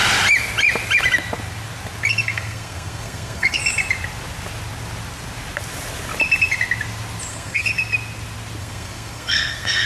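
Bald eagles calling: about six short runs of quick, high chattering notes, the longest and fullest near the end. A steady rushing noise at the start cuts off less than half a second in.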